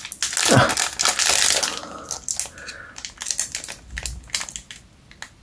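Clear plastic wrapper on a trading-card pack crinkling as fingers pick and pull at it, trying to tear it open. Dense crackling for about two seconds, then scattered crinkles that thin out near the end.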